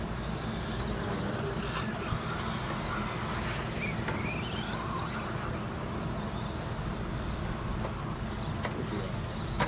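Electric RC stadium trucks racing on a dirt track: motors whining up and down in pitch as they accelerate and brake, over a steady low rumble, with a couple of sharp knocks.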